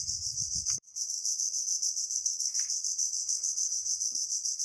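Loud, steady, high-pitched insect chorus with a fast, even pulse, in a mangrove setting. It drops out for an instant about a second in. Before that drop, footsteps thud on the wooden boardwalk beneath it.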